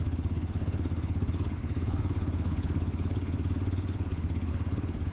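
ATV engine running steadily with a fast, even pulse.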